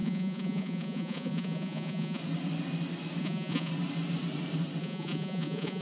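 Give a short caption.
Bell 206 JetRanger's Allison 250 turboshaft being started, heard from inside the cockpit. A few clicks and a steady tone come first.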